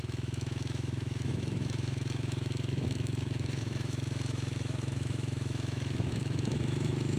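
A vehicle engine running steadily at a constant speed, a low, even engine note heard from the moving vehicle.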